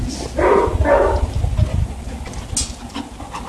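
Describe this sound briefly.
Dogs barking in short runs of evenly spaced barks.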